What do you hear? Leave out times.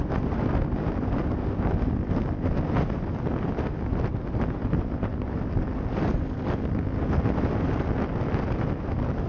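Heavy wind buffeting on a helmet camera's microphone at road speed on a motorcycle, with the steady tone of a 2015 Honda Grom's 125 cc single-cylinder engine with a Pro Circuit exhaust faintly underneath.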